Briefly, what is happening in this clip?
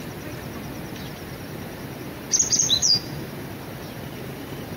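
Bird calls.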